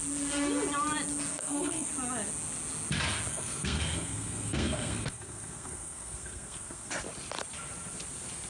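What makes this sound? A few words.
stall gate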